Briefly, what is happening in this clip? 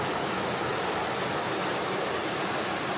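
Floodwater from heavy rain surging past in a fast torrent: a steady, unbroken rush of water.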